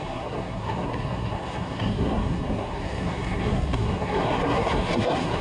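SUV with a V-blade snowplow driving through deep snow, its engine running and the blade pushing and spraying snow, with wind buffeting the microphone. It grows a little louder about halfway through as the truck comes closer.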